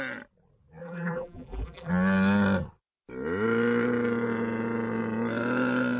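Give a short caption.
Camel calling: four short, wavering calls.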